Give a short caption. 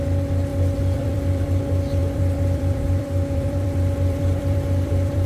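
River cruise boat's engine running steadily.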